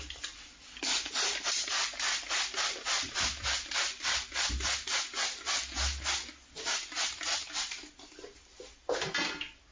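Hand trigger spray bottle misting a houseplant. It gives a rapid run of short hissing spritzes, about three or four a second, for several seconds, then stops, with one brief louder rustle near the end.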